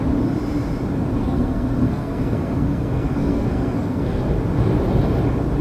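Storm-force wind blowing steadily, a low rushing noise, with waves breaking and spraying over the rocks.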